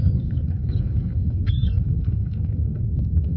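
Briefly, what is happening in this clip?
Gulls calling while they dive over feeding fish: sharp cries that fall in pitch.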